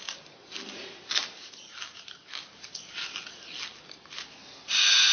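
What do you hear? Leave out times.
Charcoal being chewed and crunched close to the microphone, with crisp crackly crunches.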